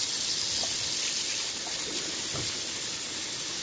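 Kitchen tap running steadily into the sink, a continuous even hiss of water for washing vegetables.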